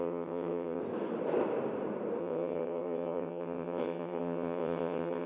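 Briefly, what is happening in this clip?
Ice hockey play heard close to the goal: a steady scraping of skate blades on the ice, broken by sharp clacks of sticks and the puck.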